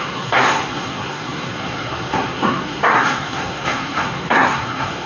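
Knife cutting an onion on a cutting board: several separate knocks of the blade on the board, spaced irregularly.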